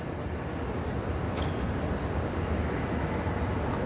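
Steady low machinery noise of a car factory's production hall, with a faint metallic clink about one and a half seconds in.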